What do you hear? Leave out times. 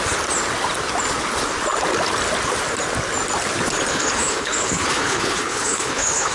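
River current running and rippling steadily.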